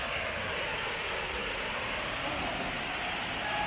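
Steady rushing of a waterfall, an even noise with no rhythm, with faint voices near the end.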